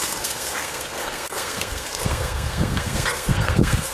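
Footsteps on a wet stone path, faint at first and growing louder from about two seconds in, with one sharp step just before the end.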